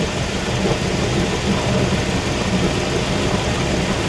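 1999 Chevrolet Suburban's 5.7-litre V8 idling steadily while its power steering system is being bled of air after a steering gearbox swap.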